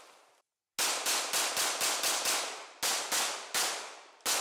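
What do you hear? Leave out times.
Glock 19 9mm pistol firing, with steel targets ringing after hits.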